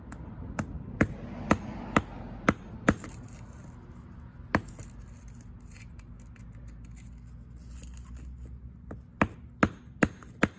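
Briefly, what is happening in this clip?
Hammer striking the handle of a screwdriver set as a chisel in a geode's crevice, trying to split the stone. Sharp knocks come in quick runs of three to six.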